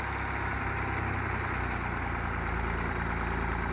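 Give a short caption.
New Holland 3630 tractor's three-cylinder diesel engine running steadily.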